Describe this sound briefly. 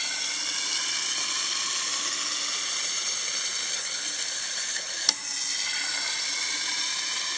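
Four fuel injectors on a flow-test bench spraying test fluid into glass measuring cylinders: a steady hiss with whistling tones that rise in pitch as the cylinders fill.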